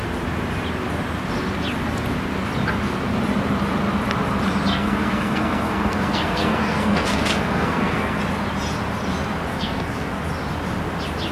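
Outdoor background noise: a steady low hum with scattered short, faint high chirps.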